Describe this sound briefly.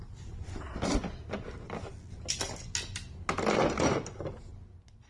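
Hands handling fly rod sections and kit pieces: scattered light knocks, clicks and rustling.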